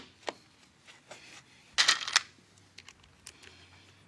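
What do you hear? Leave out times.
Scattered clicks and taps of screws and a drill being handled.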